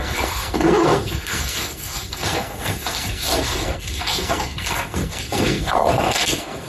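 Soft paper rustles of a large hardcover picture book's pages being turned and the book being handled, with one rustle about half a second in and the strongest cluster near the end.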